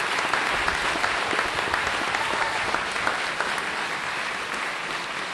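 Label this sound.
crowd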